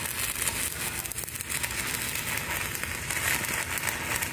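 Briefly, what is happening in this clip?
Stick-welding arc of a 1/8-inch E6010 electrode running a root pass on 2-inch schedule 80 steel pipe, crackling and sizzling steadily without a break.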